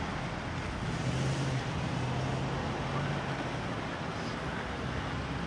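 City road traffic: a steady wash of traffic noise with a low, steady engine hum from a bus running close by, a little louder through the middle.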